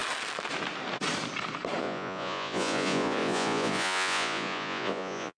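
Widow Maker 6-inch double-break canister aerial shell bursting: the first break's dense crackling runs on, then the second break goes off about two and a half seconds in with a sharp report followed by more crackling pops. The sound cuts off suddenly near the end.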